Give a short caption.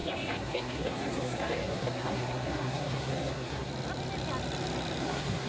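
Antique farm tractor engine pulling steadily under load as it drags a weight-transfer sled slowly down the track.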